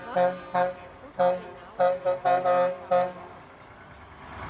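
Truck horn tooting in a quick string of short blasts, about nine in three seconds, some in rapid runs. After the horn stops, a passing vehicle's engine and road noise rises near the end.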